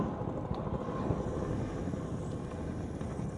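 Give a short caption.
Freestyle kick scooter's wheels rolling over paving tiles, a steady rumble.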